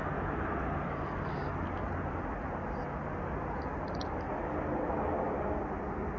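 CSX intermodal freight train rolling through a grade crossing, a steady, even rumble.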